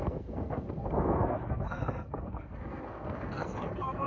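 Wind buffeting the microphone: a loud, rough rumble that swells to a gust about a second in.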